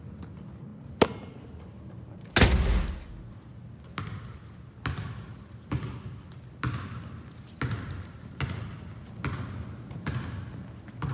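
Basketball dribbled on a hardwood gym floor, about one bounce a second, each bounce ringing on briefly in the hall. A louder, longer thud comes about two and a half seconds in.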